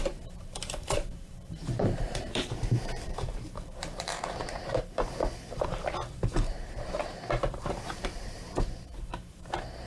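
Cardboard packaging being handled: irregular faint clicks, taps and light rustling as a sealed card hobby box is slit open and the boxed packs inside are lifted out.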